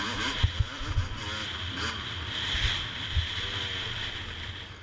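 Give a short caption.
Onboard sound of a 2007 Suzuki RM250's single-cylinder two-stroke engine being ridden hard, revving up and down through the gears again and again, with the pitch rising repeatedly as it accelerates out of the turns. Scattered thumps come from the bike hitting bumps in the track.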